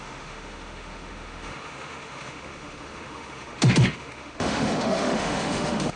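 Steady truck-engine idling, dubbed over the toy scene. About three and a half seconds in come two loud thumps close together, then a loud rushing hiss lasting about a second and a half that cuts off suddenly.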